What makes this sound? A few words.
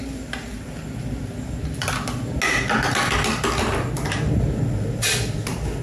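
plastic toy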